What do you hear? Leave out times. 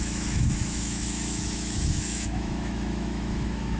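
Gravity-feed spray gun hissing steadily as it sprays primer onto a motorcycle plastic side cover.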